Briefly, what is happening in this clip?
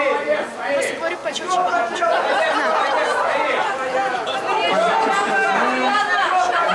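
Many overlapping voices of players and onlookers talking and calling out at once during a small-sided football game.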